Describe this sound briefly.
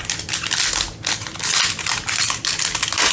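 Foil wrappers of Panini Mosaic football card packs crinkling and tearing as the packs are opened.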